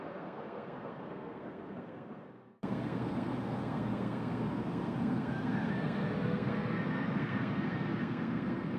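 Airliner jet engine noise: a Boeing 777-200ER's engines fading during its landing rollout, cut off abruptly and replaced by the steady, louder engine noise of an Airbus A321 on the runway. A faint whine rises in pitch a couple of seconds after the cut, and near the end the engine noise turns harsher.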